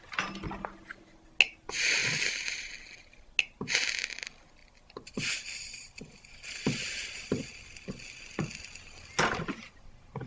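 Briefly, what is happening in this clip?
Small clinks and taps of metal tools and a stained glass box being handled on a workbench, scattered irregularly, with a few short hisses in between.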